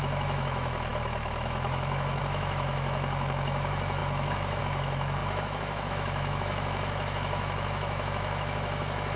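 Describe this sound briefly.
Diesel engines of a JCB backhoe loader at work and a farm tractor idling, a steady low engine note that shifts a few times as the backhoe works.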